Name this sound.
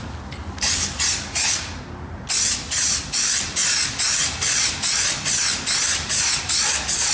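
spray can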